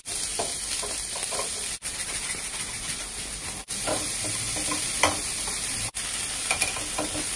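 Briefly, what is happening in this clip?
Skewered octopus sizzling on a hot grill: a steady high hiss with small pops and crackles.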